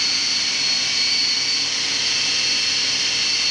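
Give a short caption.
Sugar-mill steam turbine driving a generator through a reduction gearbox, running steadily under power: a constant high-pitched whine over a deep, even hum.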